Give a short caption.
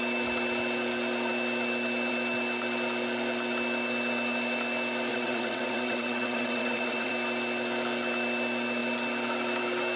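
Sherline vertical mill's spindle motor running with a steady whine while a number 21 screw-machine-length drill feeds down into the workpiece.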